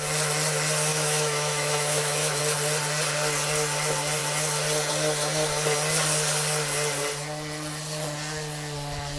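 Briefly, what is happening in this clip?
Handheld electric palm sander running steadily on a hand-hewn wooden beam, a constant motor hum.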